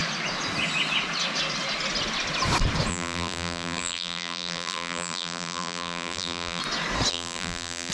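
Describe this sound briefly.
Many small birds chirping and singing in the early morning.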